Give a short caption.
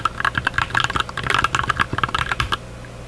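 Typing on a Skyloong GK61 Pro mechanical keyboard: uneven runs of quick keystroke clicks with short pauses between them.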